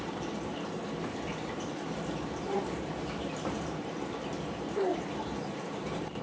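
A baby making a short rising coo about two-thirds of the way in, with a softer one a little earlier, over a steady rushing background noise.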